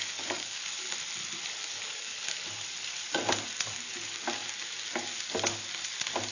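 Onions, green chillies and ginger sizzling in coconut oil in a kadai on a low flame, with a spatula scraping the pan several times as they are stirred.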